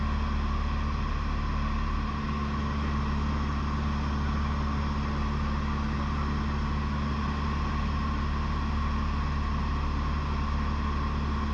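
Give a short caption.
Cessna 152's four-cylinder Lycoming O-235 engine and propeller running steadily in flight, a constant drone with no change in power.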